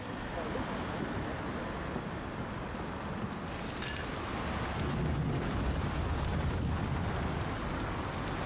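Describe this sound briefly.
Road traffic on a busy street.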